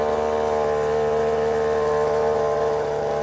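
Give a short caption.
Chainsaw engine running steadily at constant speed.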